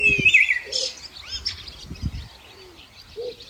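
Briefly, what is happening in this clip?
Birds singing outdoors.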